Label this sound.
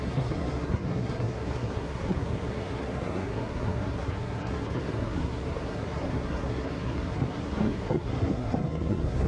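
train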